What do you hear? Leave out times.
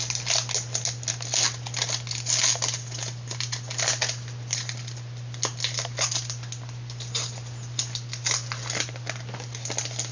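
Panini Mosaic trading-card pack wrapper crinkling and tearing as it is ripped open.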